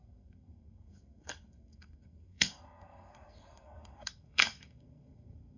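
A lighter being sparked: a loud snapping click, then a steady gas hiss for about a second and a half, then more clicks. This is the flame used to melt the ends of the gutted paracord.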